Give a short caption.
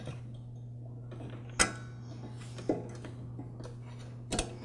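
Small metallic clicks and taps as wire linkage rods are hooked back onto a lawn mower carburetor's levers, coming irregularly.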